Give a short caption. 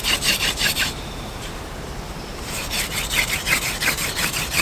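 Hand-drill friction fire: a wooden spindle spun back and forth between the palms, its tip grinding into a wooden hearth board with a fast, rhythmic scraping.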